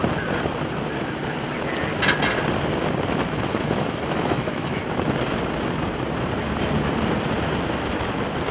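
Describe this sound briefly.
A Coast Guard boat's engine running under steady power, its low drone mixed with wind buffeting the microphone and sea noise around the hull.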